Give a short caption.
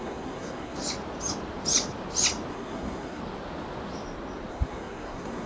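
Great grey owl chicks giving short, high begging calls in three clusters of three or four, over a steady hiss of forest background.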